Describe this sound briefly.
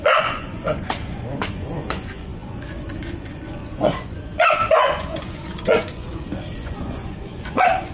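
A dog barking over and over in short, sharp barks, about twenty in groups with pauses between. A faint, high chirp pulses regularly underneath.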